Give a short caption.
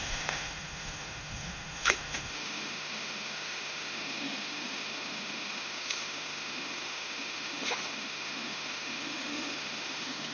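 Steady high-pitched insect drone.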